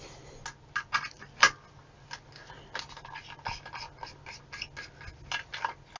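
Small, sharp clicks and scrapes of metal on plastic: a bit taken from a plastic screwdriver bit case, then a small Torx screwdriver working the screws of a plastic handheld thermal imager's housing. The sound stops abruptly near the end.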